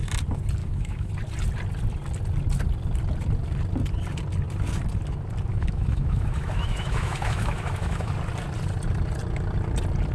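Wind buffeting the microphone: a steady, loud, low rumble, with a few faint knocks.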